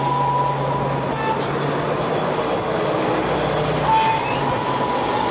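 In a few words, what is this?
deck machinery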